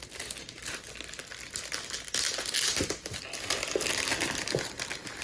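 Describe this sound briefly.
Plastic packaging crinkling and rustling as hands pull a bagged book out of a box padded with plastic air pillows.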